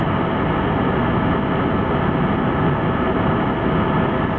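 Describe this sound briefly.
Helicopter in steady flight heard from inside the cabin: a constant dense drone of engine and rotor noise with a steady high whine on top, unchanging throughout.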